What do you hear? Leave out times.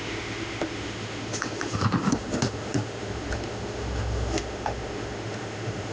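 Handling noise.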